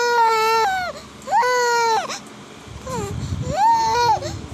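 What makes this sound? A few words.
baby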